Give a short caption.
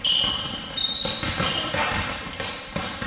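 Basketball being dribbled on a hardwood gym floor, with several short, high sneaker squeaks as players cut and move.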